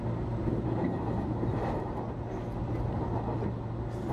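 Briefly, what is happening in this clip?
A JR Kyushu 415 series electric multiple unit running at speed, heard from inside at the front behind the cab.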